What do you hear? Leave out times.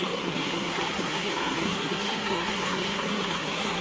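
Electric food processor running steadily, its blade grinding walnuts and milk-soaked bread into a thick paste while oil is added through the feed tube.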